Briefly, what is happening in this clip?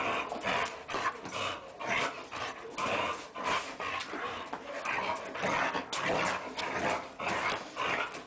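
Cimarrón Uruguayo dog growling and barking in rapid, continuous bouts during attack-and-defence training.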